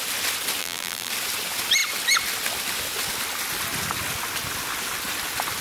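Water rushing steadily down a rocky fountain-waterfall, with two short high squeaks about two seconds in.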